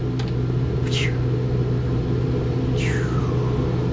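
Powered sliding interior door of a tour bus opening at the press of a button, with two falling whooshes about a second in and near the end, over the bus's steady low mechanical hum.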